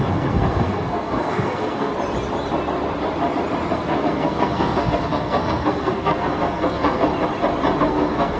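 Steam excursion train hauled by an 0-4-0 steam locomotive, running along the track while still out of sight. A faint steady high whine joins about halfway through.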